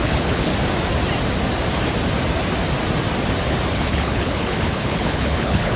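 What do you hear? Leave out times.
The Rhine Falls, a river waterfall 150 m wide and 23 m high, heard up close: a loud, steady rush of falling and crashing water with no breaks.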